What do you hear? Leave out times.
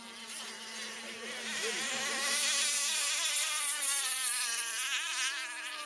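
Radio-controlled rigger hydroplane's modified Zenoah two-stroke gas engine running at speed, a high-pitched engine note that wavers in pitch and grows louder and fainter several times as the boat runs past.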